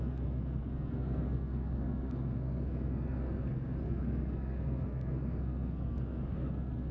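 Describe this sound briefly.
Claas Dominator 208 combine harvester running steadily at working speed as its unloading auger pours sunflower seed into a trailer.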